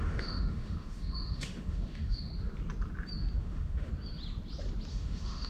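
A bird calling a short, high note over and over, about once a second, with other brief chirps in between, over a faint low rumble of outdoor background noise.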